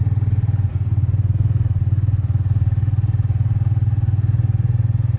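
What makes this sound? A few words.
motorcycle engine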